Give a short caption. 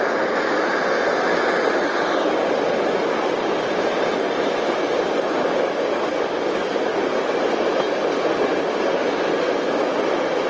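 Container freight train on flat wagons rolling past close by: a steady, continuous rolling noise of steel wheels on rail.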